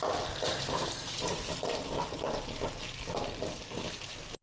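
Steel spoon scraping and knocking against a metal kadai as sliced onions and green chillies are stirred and sautéed in sizzling oil: irregular strokes every half second or so over a steady frying hiss.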